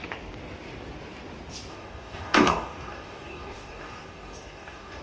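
A wooden interior door being opened: a few faint latch clicks, then one sharp knock about two seconds in.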